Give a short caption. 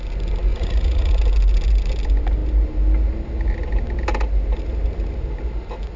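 A 4x4 driving over soft desert sand dunes: a low, uneven rumble of engine and wind that swells and fades, with a few sharp knocks along the way.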